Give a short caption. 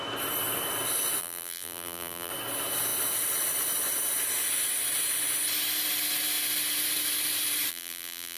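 Milling machine spindle running at about 2200 RPM with a 3/16-inch four-flute ball end mill cutting away the head of a stripped socket head cap screw, with compressed air hissing as it blows the chips clear.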